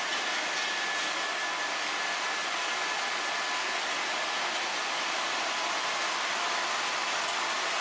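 Glass roller coating machine with its UV curing line running: a steady, even hiss of machinery with a faint high whine held throughout.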